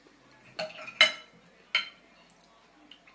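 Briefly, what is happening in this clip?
Cutlery clinking and scraping on ceramic plates during a meal.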